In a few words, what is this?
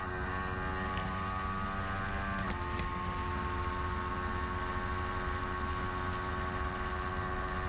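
motorcycle engine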